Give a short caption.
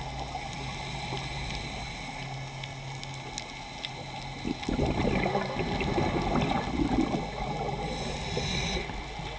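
Underwater scuba breathing.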